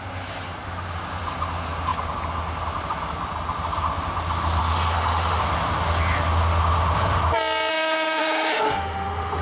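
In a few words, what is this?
diesel locomotive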